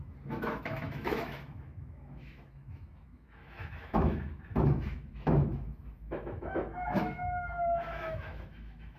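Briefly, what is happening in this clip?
A rooster crowing.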